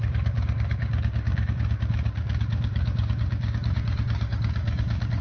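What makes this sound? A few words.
motorcycle engine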